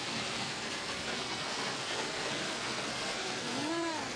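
Tall waterfall pouring down, a steady rushing roar of falling water. About four seconds in, a short voice-like sound rises and falls in pitch.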